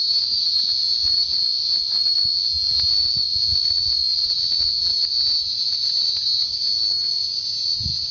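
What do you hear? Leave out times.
Chorus of cicadas singing in one loud, unbroken, high-pitched drone.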